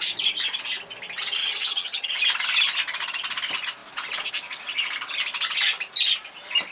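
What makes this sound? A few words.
budgerigar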